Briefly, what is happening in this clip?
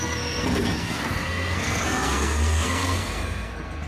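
Autocar ACX garbage truck with a McNeilus ZR automated side-loader arm gripping, lifting and dumping wheeled trash carts. The truck's engine runs throughout and rises and falls in pitch as the hydraulic arm works. A string of sharp bangs and knocks comes from the cart being shaken out over the hopper and set back down.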